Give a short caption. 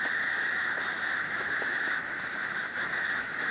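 Wind and water rushing past a windsurf board planing at speed, a steady hiss, with faint slaps of the board on the chop.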